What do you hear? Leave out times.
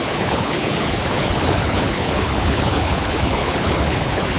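Steady rushing of a white-water mountain stream.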